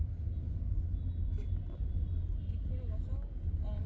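Steady low rumble of a car in motion heard from inside the cabin, with a faint voice briefly about three seconds in.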